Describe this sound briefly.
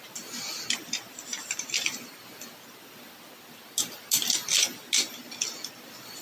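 Hard plastic clicks and clacks of Beyblade tops and launchers being handled and reset for another launch.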